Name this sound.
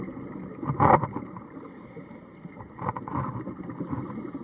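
scuba regulator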